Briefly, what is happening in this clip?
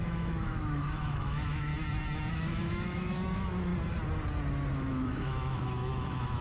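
Racing kart engine running hard, its pitch climbing and dropping a few times as it accelerates and backs off through the corners.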